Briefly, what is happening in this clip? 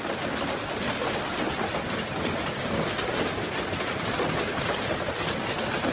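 Heavy hail pelting the ground in a dense, steady clatter of countless small impacts.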